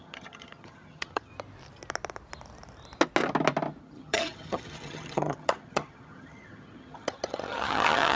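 A scatter of light clicks and a few louder knocks from a golf ball and putter on a crazy golf course. Near the end a studio audience reaction of laughter and applause swells up.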